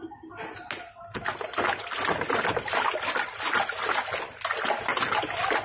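Water splashing and sloshing in a plastic basin as a small porcelain teapot is scrubbed by hand in soapy water, with a single sharp knock about half a second in.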